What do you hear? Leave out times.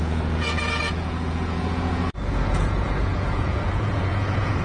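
Old military trucks' diesel engines running on the road, heard from inside an open cab.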